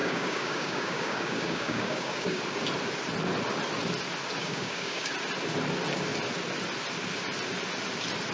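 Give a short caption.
Steady heavy rain with rolling thunder.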